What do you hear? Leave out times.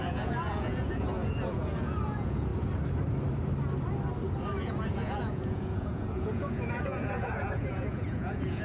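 Steady engine drone and road noise inside a moving bus, with people talking over it.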